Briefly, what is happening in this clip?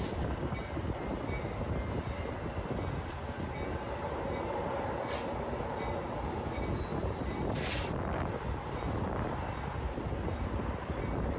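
Metra bilevel gallery coaches rolling slowly past with a steady rumble of wheels on rail. A few sharp clicks sound over the track.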